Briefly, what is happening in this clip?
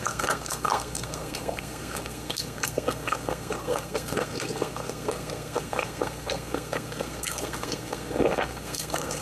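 Close-miked biting and chewing of crispy seasoned fried chicken drumsticks: irregular crunchy bites, some sharper and louder than others, with chewing between them.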